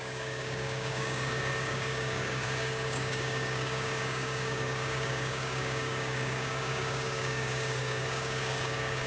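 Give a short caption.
McConnel PA7700T reach-arm hedge and verge mower running, its tractor engine and hydraulically driven 1.2 m Multicut hammer-flail rotor steady under load while cutting roadside growth.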